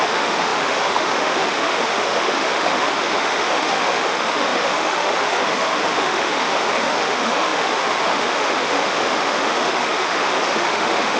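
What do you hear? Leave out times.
Fast, shallow stream rushing over rocks.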